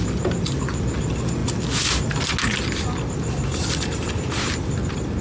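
A person chewing a mouthful of salmon croquette and rice, with a few short wet mouth smacks about one and a half to two and a half seconds in, over a low steady hum.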